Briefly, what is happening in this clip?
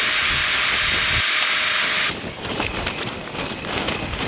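Small electric air pump running steadily with a high whine, inflating a sleeping mat through its valve.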